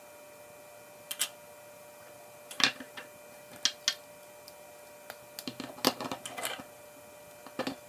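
Plastic K'NEX rods and connectors clicking and snapping together as they are fitted by hand: scattered sharp clicks, single and in pairs, with a quick run of them around five and a half seconds in.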